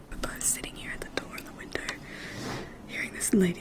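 A woman whispering close to the microphone, with a couple of voiced syllables near the end.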